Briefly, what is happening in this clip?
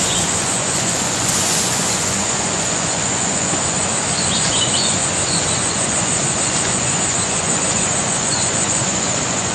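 Chorus of insects trilling steadily at a high pitch, over soft outdoor background noise.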